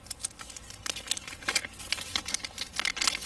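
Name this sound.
plastic bag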